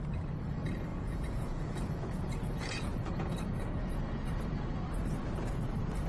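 Angels Flight narrow-gauge funicular car rolling down its cable-hauled track: a steady low rumble from the wheels on the rails, with a few sharp clicks and knocks.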